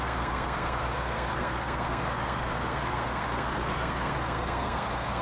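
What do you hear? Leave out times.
Steady hiss and low hum of an aquarium's pump and circulating water.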